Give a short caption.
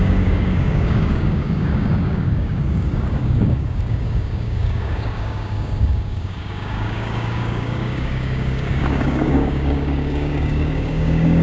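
100cc motorcycle engine running under way.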